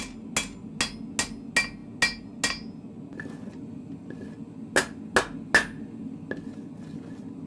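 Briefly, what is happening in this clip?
Hand hammer forging a red-hot spring-steel sword blade on an anvil, each blow ringing.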